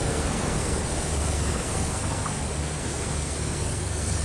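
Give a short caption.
Barge unloading machinery running with a steady low hum under a continuous rushing hiss of wet gravel and water draining down through the hold.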